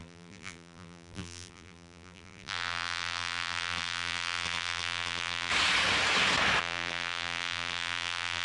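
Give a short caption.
HO-scale model trains, a Piko ICE 3 and a Bachmann Acela Express, running on sectional track: a steady rushing hiss of motors and wheels on rail.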